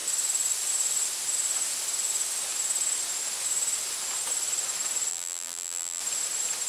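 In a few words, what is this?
insect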